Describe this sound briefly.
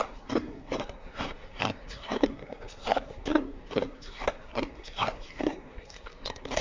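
Frozen passion fruit ice being bitten and chewed: dense, irregular crunching.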